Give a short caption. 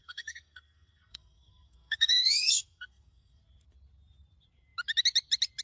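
Infant monkey calling for its mother, a lure call.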